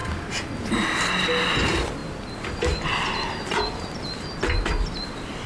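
Split firewood clattering and knocking against a steel wood stove as pieces are handled and set into it: a couple of short clattering runs and a few single sharp knocks.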